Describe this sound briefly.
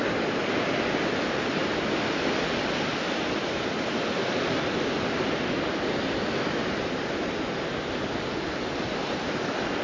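Steady rush of surf breaking on the beach, mixed with wind buffeting the microphone.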